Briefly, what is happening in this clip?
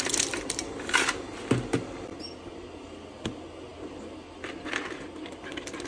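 Kitchen food-preparation handling.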